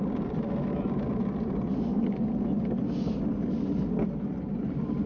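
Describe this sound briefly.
Gravity luge cart's wheels rolling on a concrete track with a steady low rumble, slowing towards the finish.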